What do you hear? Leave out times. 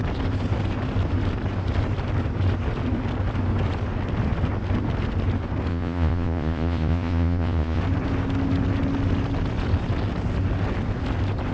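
22-foot Cheetah Wildcat deck boat with a Mercury Bravo sterndrive running steadily at high speed, around 55 to 60 mph, with a low engine drone under the rush of wind on the microphone and water along the hull.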